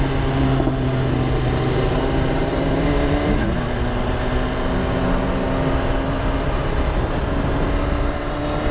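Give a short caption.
BMW S1000RR inline-four motorcycle engine running under way, its note rising and falling gently with the throttle, over steady wind noise on the helmet.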